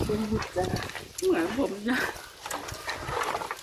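Women chatting in Lao over a shared meal, with scattered light clicks from eating and tableware in the pauses.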